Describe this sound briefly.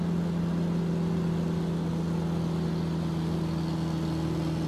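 Steady engine drone with a low hum that shifts in pitch a few times, the running sound for a toy boat moving on the water.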